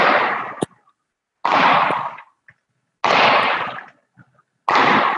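Four heavy thuds of feet landing from jump squats on a gym floor, about a second and a half apart, each with a short harsh tail, heard over a video call.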